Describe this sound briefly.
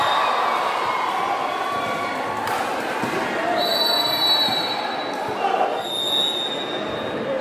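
Volleyball spike at the net.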